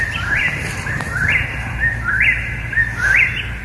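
A whip-poor-will singing its three-note 'whip-poor-will' phrase over and over, about once a second, each phrase ending in a rising note.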